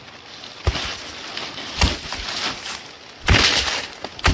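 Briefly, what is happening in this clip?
Chopping with a blade.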